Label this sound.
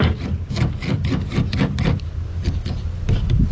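hatchet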